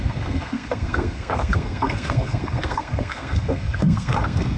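Water lapping and splashing against the hull of a redwood dugout canoe moving on a river, in quick irregular slaps over a steady low rumble. A louder dull knock comes about three and a half seconds in.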